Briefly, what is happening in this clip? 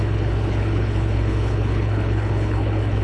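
Brother ScanNCut cutting machine running a cut: its motors whir steadily over a constant low hum as the blade carriage and mat move, with faint ticking and two brief higher, louder whirs along the way.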